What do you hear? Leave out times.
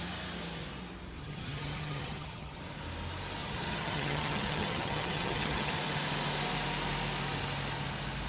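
1986 Jaguar XJS C engine running just after a cold start.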